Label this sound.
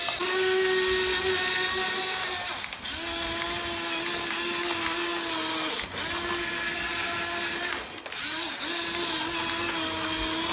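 RC tractor motor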